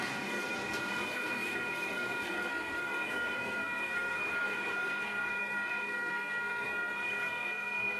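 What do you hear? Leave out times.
Freight cars, tank cars and boxcars, rolling past over the rails with a steady clatter and rumble, while the crossing signal bells ring continuously.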